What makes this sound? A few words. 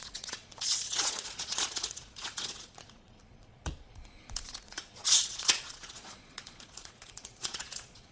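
card pack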